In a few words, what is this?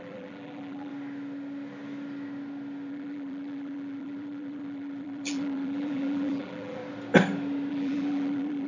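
hum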